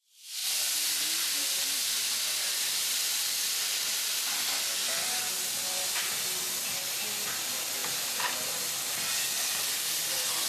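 Marinated meat sizzling steadily on a tabletop Korean barbecue grill, a loud even hiss that starts about half a second in after a brief dropout.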